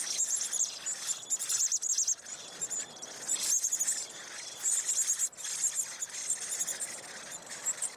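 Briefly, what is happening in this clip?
Common blackbird nestlings begging for food.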